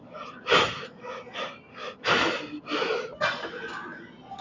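A man breathing hard in short, sharp breaths, several of them a second or so apart, while lifting a heavy set of reps.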